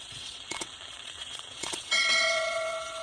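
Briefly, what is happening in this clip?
Steady stream of water from a 24 V DC solar pump pouring out of a pipe onto grass.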